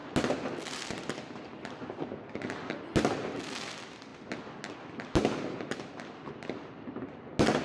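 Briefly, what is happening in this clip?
Many fireworks and firecrackers going off at once: sharp bangs over a constant crackle.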